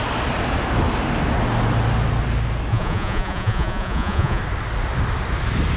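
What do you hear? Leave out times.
Traffic passing on a wet street, the tyres hissing on the wet asphalt.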